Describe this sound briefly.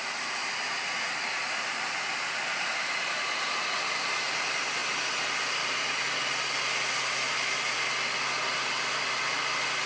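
Heat gun blowing hot air steadily with a low motor hum, warming a water-soaked hide glue joint so the glue liquefies and the joint can be broken loose.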